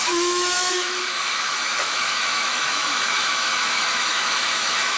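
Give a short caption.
Steam locomotive hissing loudly and steadily from escaping steam.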